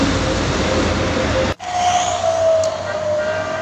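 A heavy bus engine running close by, with road noise, as the bus climbs the hill. The sound cuts out for an instant about two seconds in, and then road traffic carries on with a steady whine.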